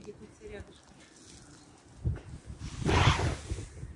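A lion snarling: low pulsing growls build to a short, louder raspy hiss about three seconds in.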